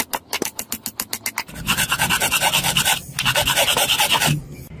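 A small hammer taps a metal retaining pin into a katana handle in quick sharp taps, about eight a second. Then a file rasps along the handle in rapid strokes, in two runs with a brief pause between them, stopping shortly before the end.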